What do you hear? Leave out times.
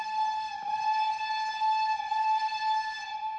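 Whistle of BR Standard Class 4 2-6-4T steam tank locomotive 80078 sounding as it approaches a level crossing.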